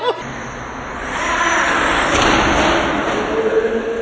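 Traxxas Hoss RC monster truck's electric motor whining as it speeds up for a jump, with a sharp knock about halfway through as it launches off the ramp. The whine settles into a steady tone near the end while the wheels spin free in the air.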